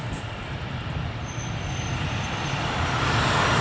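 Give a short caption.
Jet airliner on landing approach passing close overhead.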